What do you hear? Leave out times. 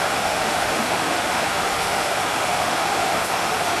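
Steady hiss of heavy rain falling, an even unbroken wash of noise.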